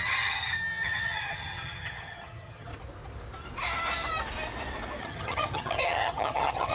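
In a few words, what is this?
rooster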